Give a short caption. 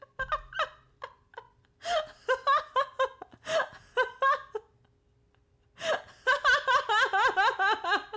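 A young woman laughing hard in repeated choppy bursts.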